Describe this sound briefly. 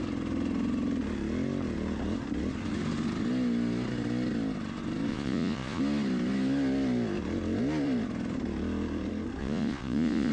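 KTM 300XC-W 300 cc two-stroke dirt bike engine under hard enduro riding, the revs rising and falling over and over as the throttle is worked.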